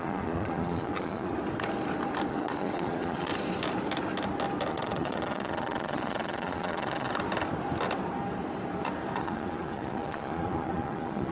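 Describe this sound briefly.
A boat engine running steadily on the water, with wind on the microphone and water wash.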